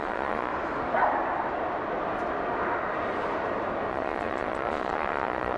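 A dog barks once, about a second in, over the steady murmur and noise of a large, crowded hall.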